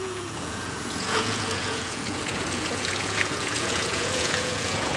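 Safari jeep driving along a wet, muddy forest track: a steady wash of tyre and water noise from the mud and puddles over the running engine.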